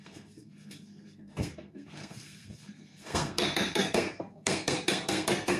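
A couple of dull thumps, then from about halfway a rapid run of sharp knocks, several a second, with a slight metallic ring: a spatula knocking against a metal mixing bowl of whipped cream.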